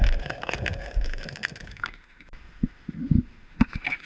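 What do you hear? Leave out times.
Underwater sound: a steady mechanical hum with one constant tone over a crackling hiss, with a few low knocks.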